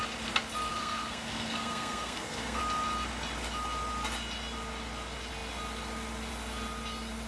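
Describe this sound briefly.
Komatsu WB93R backhoe loader's diesel engine running as the backhoe digs.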